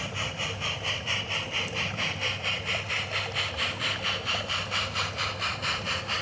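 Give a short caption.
Battery-powered garden-scale model steam locomotive and train.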